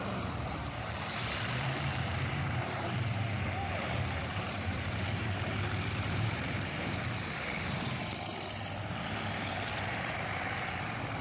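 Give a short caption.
Several demolition derby cars' engines revving hard and dropping back again and again, one rev after another, over a dense, continuous din.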